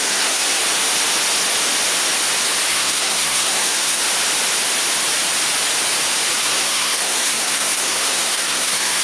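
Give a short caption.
Dustless (wet abrasive) blasting nozzle spraying a water-and-abrasive stream against an aluminum boat hull for surface prep: a loud, steady hiss.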